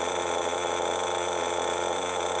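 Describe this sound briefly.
Veco .21 two-stroke nitro engine of an RC buggy running steadily at an even speed, without revving up or down.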